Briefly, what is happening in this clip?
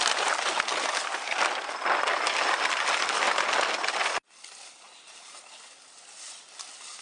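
Dry straw and plastic sheeting rustling and crackling as cats move about in a straw bed.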